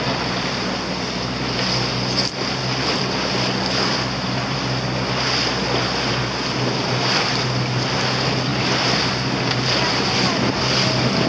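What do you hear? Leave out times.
Rigid inflatable boat under way, its outboard motor running with a steady hum, water rushing and splashing along the hull, and wind buffeting the microphone.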